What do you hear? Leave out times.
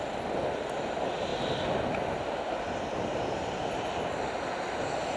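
Steady road-traffic noise mixed with wind rushing over a bicycle-mounted camera's microphone as the bike rolls.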